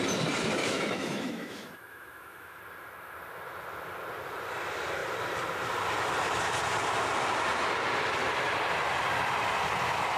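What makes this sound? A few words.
freight train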